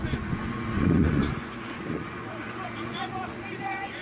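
Indistinct chatter of people on the sideline over a steady low hum, with a gust of wind buffeting the microphone about a second in.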